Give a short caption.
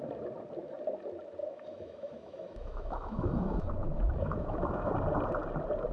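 Underwater ambience: a steady hum with bubbling and gurgling water. It grows louder and rougher.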